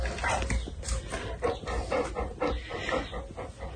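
Golden retriever panting softly, quick short breaths at about three a second.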